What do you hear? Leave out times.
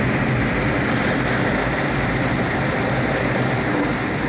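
Automatic car wash heard from inside the car's cabin: water spray and wash machinery run steadily over the body and windshield, with a low hum underneath.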